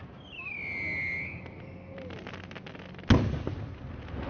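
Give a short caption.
Fireworks shells bursting overhead: five sharp bangs.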